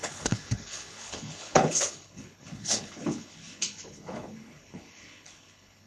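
Scattered thumps, scuffs and clicks of a cat moving around, its paws on a parquet floor and a bed, with the sharpest knocks about one and a half and two and a half seconds in and softer movement near the end.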